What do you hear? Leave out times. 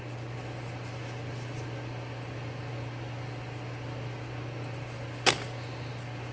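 D2 steel knife blade, held in a DMT Aligner clamp guide, stroked across a bench stone with light pressure.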